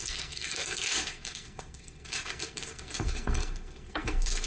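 Plastic wrapping crinkling and rustling as it is handled, in short irregular rustles, the strongest about a second in and again near the end.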